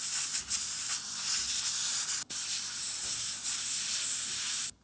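Airbrush blowing a steady, hissing jet of air over a small metal camera part. The hiss breaks off for an instant about halfway through and stops abruptly shortly before the end.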